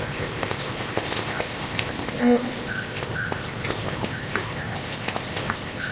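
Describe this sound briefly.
Tropical forest ambience: a steady high insect drone.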